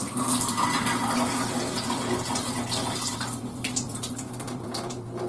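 Thin stream of water from a reverse osmosis drinking-water faucet splashing into a stainless steel sink. The stream slowly dies away as the filter system's pressure drains off after its supply valves have been shut.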